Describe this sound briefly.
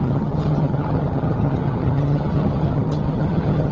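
Steady low rumble of outdoor background noise.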